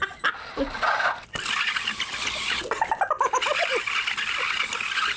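Traxxas TRX-4 crawler's rubber tyres squealing and chirping against a wooden desk top as the electric motor drives the wheels, with a steady scrubbing hiss; the squeals waver in pitch and cluster about two and a half seconds in.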